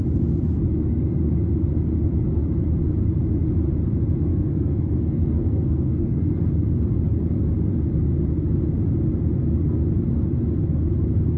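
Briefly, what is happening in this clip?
Boeing 737-800 jet engines and airflow heard inside the passenger cabin as a steady deep rumble, with faint steady hums at a few higher pitches, typical of the climb after takeoff.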